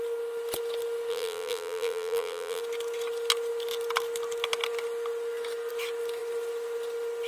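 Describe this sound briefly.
Hand tools being loaded into the pockets of a fabric tool belt pouch: scattered clicks, knocks and rustling as metal and plastic tools go in. A steady hum runs underneath.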